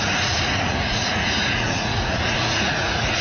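Miniature jet turbine engine of a radio-controlled model jet, running in flight with a steady, loud rushing roar.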